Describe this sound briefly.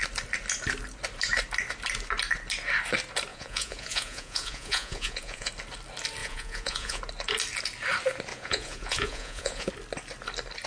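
Close-miked chewing and wet mouth sounds of someone eating with her fingers: dense crackly smacks and clicks, with fingers breaking a fried kachori and picking food off the plate.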